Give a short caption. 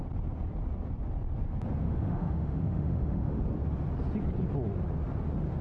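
Motorcycle engine and tyre noise under heavy wind rush on a helmet-mounted microphone, steady at highway cruising speed.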